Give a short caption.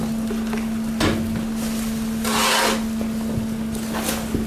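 Hydraulic garbage compactor running with a steady hum while a pile of bagged waste, plastic bottles and cardboard is pressed, the garbage crackling and creaking in several separate bursts.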